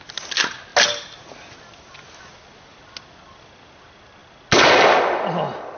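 A rifle-mounted can launcher fires, throwing a full beer can downrange: one sharp loud shot about four and a half seconds in, with a long fading tail. About half a second in, two short metallic clicks come first.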